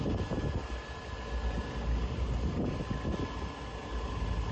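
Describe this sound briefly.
Wind buffeting the microphone in gusts, over the steady running of distant tractor engines working the field.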